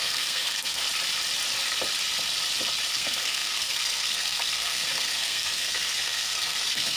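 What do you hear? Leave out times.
Battered fillet pieces deep-frying in hot oil: a steady, even sizzle with a few faint pops.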